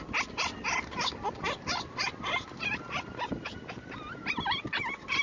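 Yorkie–silky terrier mix puppy whining and crying in a pet carrier bag: a rapid run of short, high-pitched whimpers and yelps, several a second, the pitch sliding up and down.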